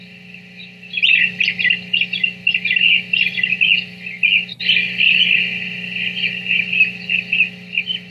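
A small songbird singing a fast, continuous run of varied chirping notes, starting about half a second in and stopping shortly before the end, over a faint steady hum.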